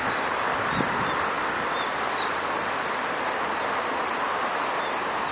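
Steady outdoor background noise, a continuous hiss, with a few faint, high chirps about a half to two and a half seconds in.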